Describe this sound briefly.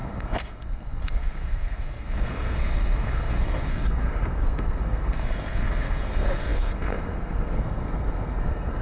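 Golf club striking the ball on a fairway shot.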